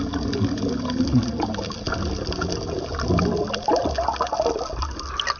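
Water moving and bubbling around an underwater camera as a spearfisher swims up toward the surface with a speared fish, in an irregular rushing wash that drops off sharply near the end.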